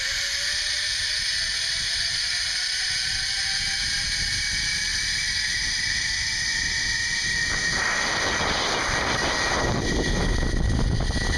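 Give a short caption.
Zipline trolley pulleys running along the steel cable.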